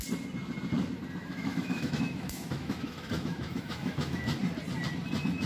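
Fife and drum corps playing down the street: rapid snare-drum rattling under faint, thin fife notes, with a couple of sharp knocks.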